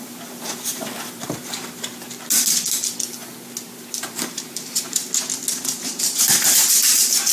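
A ferret scrambling about: one sharp click about two and a half seconds in, then a quick run of light ticking clicks near the end, about seven a second.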